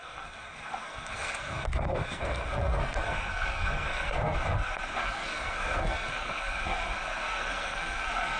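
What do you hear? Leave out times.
River water rushing around a raft.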